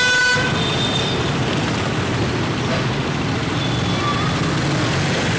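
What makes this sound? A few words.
vehicle horn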